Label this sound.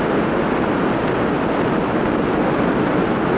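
rushing noise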